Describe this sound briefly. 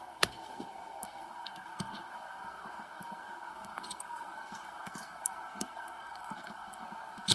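Small metal lock parts clicking and ticking as fingers work at the retaining clip on a lock cylinder, trying to pry it off. The clicks are scattered and irregular.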